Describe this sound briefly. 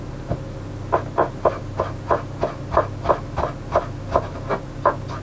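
Large kitchen knife slicing an onion into thin slivers on a wooden cutting board.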